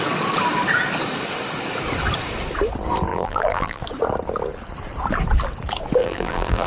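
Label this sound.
lake water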